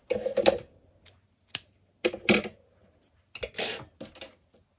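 Small clicks and clatters of hand work: a metal crochet hook is set down on a wooden tabletop and small tools are handled, in several short bursts with a sharp click near the middle and a cluster of clicks near the end.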